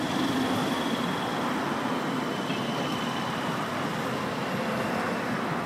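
Mobile crane's diesel engine running steadily while the crane holds a lifted wall panel.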